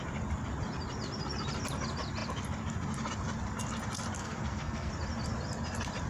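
A pit bull and a puppy play-wrestling on wood chips: soft scuffling and many small clicks over a steady low rumble.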